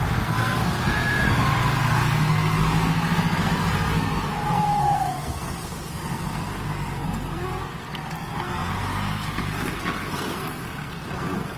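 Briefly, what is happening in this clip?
Heavy diesel engines running steadily: a New Holland tractor and an Isuzu dump truck.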